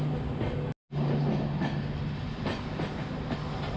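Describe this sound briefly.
Passenger express train running, with the rumble and clatter of its wheels on the rails under a steady low hum.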